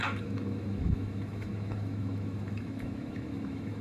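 Cats eating wet canned cat food from plates, with a few sharp clicks and smacks near the start and a low thump about a second in, over a steady low electrical hum.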